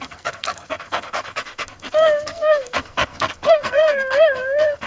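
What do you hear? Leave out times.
A dog panting rapidly, in quick repeated breaths.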